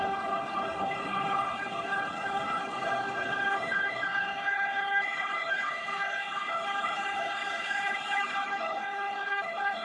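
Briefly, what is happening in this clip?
Italian fire brigade sirens from a Volvo FL 280 pump-tanker and its Defender wildfire unit, sounding continuously as they set off on an emergency call, with truck engine noise underneath.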